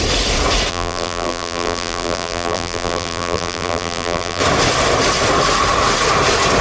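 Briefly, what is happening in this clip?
Tammermatic T700 automatic car wash at work, heard from inside the car.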